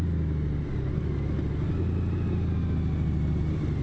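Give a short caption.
Large motorcycle engine running under way, its low note stepping up and down several times as the throttle opens and closes.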